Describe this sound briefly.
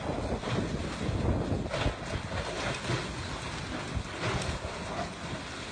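Long-reach excavator's diesel engine running steadily while its arm tears into a building, with repeated crashes and clatter of falling concrete and debris over the top, about half a dozen of them sharp and loud.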